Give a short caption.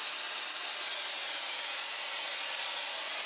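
Spray gun on a mortar spraying machine hissing steadily as it blows out a fine mist.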